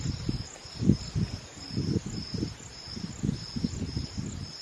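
An insect chirping steadily outdoors in short high pulses, about two to three a second, with irregular low rumbling bumps underneath.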